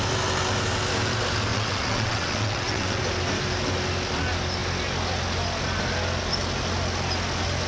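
Pulling tractor's diesel engine running steadily at low revs: an even, deep rumble with no revving.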